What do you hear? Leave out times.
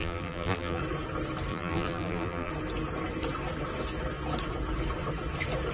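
Water running steadily from a bathroom tap into a sink basin, with small drips and splashes.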